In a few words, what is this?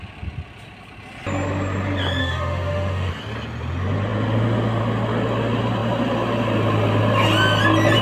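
diesel engine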